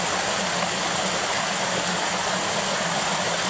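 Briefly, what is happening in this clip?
Water pouring over a small dam's spillway ledge, a steady rushing noise.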